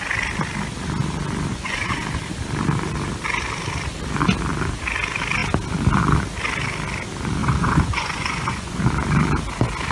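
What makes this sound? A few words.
cat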